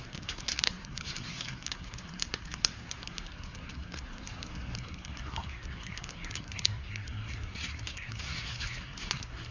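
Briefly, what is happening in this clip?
Campfire crackling with scattered sharp pops, with birds chirping in short falling calls in the background and a steady low hum underneath.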